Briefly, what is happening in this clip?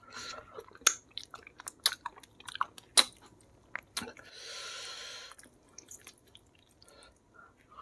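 Close-up eating sounds: a person chewing chicken in spicy rica-rica sauce with rice, eaten by hand, with many quick wet mouth clicks.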